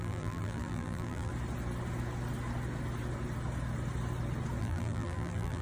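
A steady low mechanical hum that does not change, with nothing else standing out.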